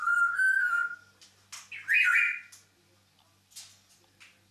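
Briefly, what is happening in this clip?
African grey parrot whistling: one long wavering whistle.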